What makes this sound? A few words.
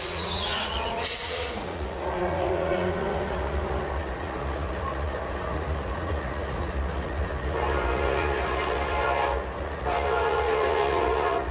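train horn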